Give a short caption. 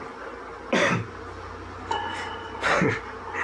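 Short, sudden bursts of a person's voice.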